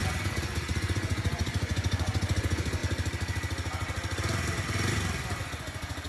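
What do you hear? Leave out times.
Bajaj Freedom 125's single-cylinder 125 cc engine idling on CNG.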